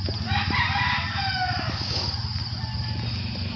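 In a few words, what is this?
rooster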